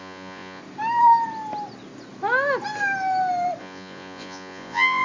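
Domestic cat giving several long, drawn-out meows, the last one held at a steady pitch. It is a housecat crying to get out to another cat.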